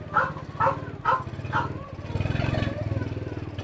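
Small single-cylinder engine of an old Cub-style step-through motorcycle running at low revs. Over it, a dog barks four times, about half a second apart, in the first two seconds.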